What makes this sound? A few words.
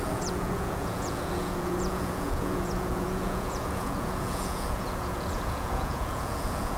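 traffic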